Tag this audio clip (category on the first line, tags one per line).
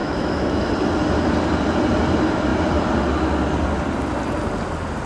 Soundscapes > Urban
tram
tramway
transportation
vehicle